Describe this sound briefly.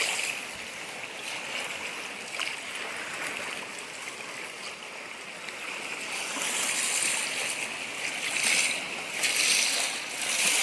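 Small waves washing on the shore.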